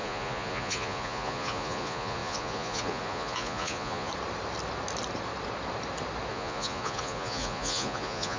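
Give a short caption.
Chopsticks clicking now and then against a glass dish.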